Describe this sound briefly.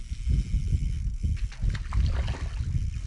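Wind buffeting the microphone in gusts.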